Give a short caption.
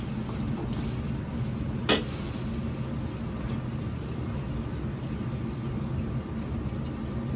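Steel ladle stirring a simmering sauce in a carbon-steel wok, with a dozen or so sharp clinks of the ladle against the wok scattered through, over a steady low rumble and the bubbling of the sauce.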